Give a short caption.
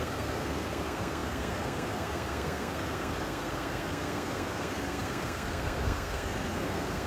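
Shequaga Falls waterfall rushing steadily, a constant full hiss of falling water.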